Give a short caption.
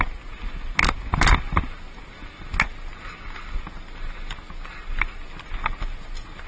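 Mountain bike rolling over rocky, gravelly single-track.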